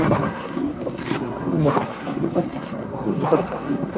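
Small boat being moved along by hand. Several irregular splashes and drips of the strokes in the water come about a second apart, with some wind on the microphone.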